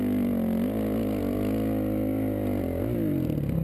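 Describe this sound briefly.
Honda CRF single-cylinder four-stroke dirt bike engine being ridden hard through snow. Its pitch rises and falls again and again as the throttle is opened and closed.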